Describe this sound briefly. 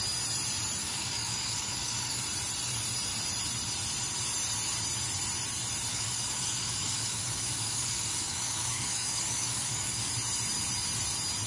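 BAE Hawk jet's turbofan engine running steadily, a high-pitched whine over a constant hiss that neither rises nor falls.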